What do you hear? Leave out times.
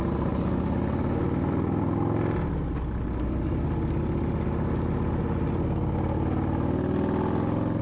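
Motorcycle engine running under way over steady wind noise.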